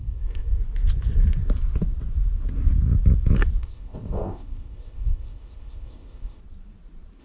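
Wind buffeting a body-worn action camera's microphone as a hiker walks on a mountain track, with the scuff of footsteps and occasional knocks. A faint, high peep repeats several times a second through the second half.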